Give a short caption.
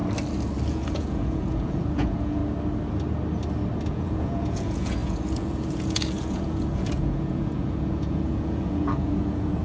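Excavator's diesel engine and hydraulics running steadily under load, a constant drone with a steady hum, heard from inside the operator's cab. Scattered knocks and clanks come through as the bucket works stumps and dirt.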